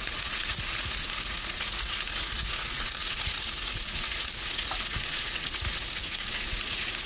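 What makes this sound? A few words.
frying food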